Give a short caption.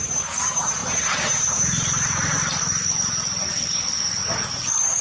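Insects droning.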